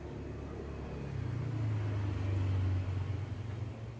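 A low mechanical hum over a steady noise, swelling about one and a half seconds in and easing off near the end.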